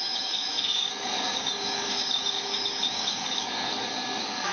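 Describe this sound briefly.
Bandsaw running while Douglas fir blocks are fed through it freehand, the blade cutting tapered angles in the wood. The cutting noise comes and goes in several stretches over the machine's steady running sound.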